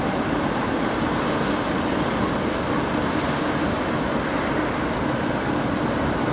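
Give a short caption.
Distant freight train of container wagons rolling past, a steady, even rumble of wheels on the rails.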